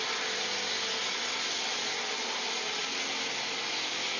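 Loud, steady machine noise, an even whirring hiss with a faint hum under it, starting abruptly.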